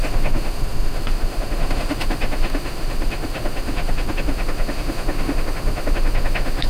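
Border Collie panting quickly and rhythmically, mouth open, close to the microphone.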